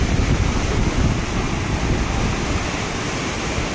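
Muddy river in full flood rushing past beneath a bridge: a loud, steady rush of churning water.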